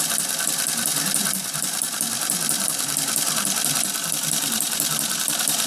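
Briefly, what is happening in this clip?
Bob Shores 'Little Angel' model hit-and-miss engine, a tiny single-cylinder engine with a half-inch bore, running steadily with a fast, even run of sharp ticks. Its hit-and-miss governor is not connected, so it runs continuously instead of coasting between firings.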